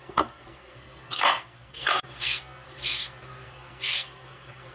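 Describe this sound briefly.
Chef's knife chopping an onion on a bamboo cutting board.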